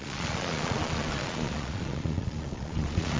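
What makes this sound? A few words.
ocean waves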